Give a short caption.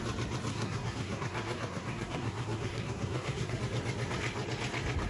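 ALCO WDG3A diesel locomotive's turbocharged 16-cylinder engine working hard under load, heard from the train behind it, with a rapid, steady chugging exhaust.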